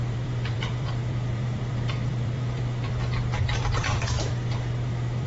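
Computer keyboard keys clicking as a search word is typed: a few scattered keystrokes, then a quick run of them about four seconds in, over a steady low hum.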